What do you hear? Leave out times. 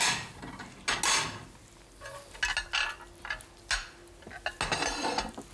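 Kitchen clatter: ceramic plates clinking as they are lifted from a stack, and a knife and fork knocking and scraping on a plastic cutting board, as a string of separate clinks and knocks.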